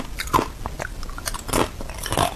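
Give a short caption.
Hard ice being bitten and chewed close to the microphone.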